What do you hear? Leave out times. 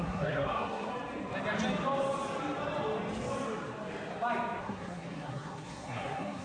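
Men's voices calling out and talking in a sports hall during a kickboxing bout.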